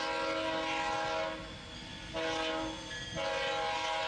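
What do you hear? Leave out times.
Horn of a Canadian Pacific EMD SD40-2 locomotive blowing the grade-crossing signal: long, long, short, long.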